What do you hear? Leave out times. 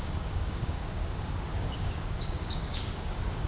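Open-air ambience.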